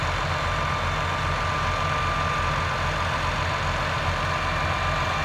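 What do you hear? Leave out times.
Diesel engines of railway track machines, a ballast tamper and ballast regulator, idling steadily with a low, even pulsing. A thin high whine rides on top and drops out and returns a few times.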